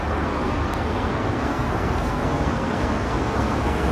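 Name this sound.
engine rumble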